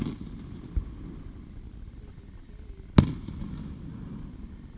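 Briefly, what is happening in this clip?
Aerial firework shells bursting at a distance.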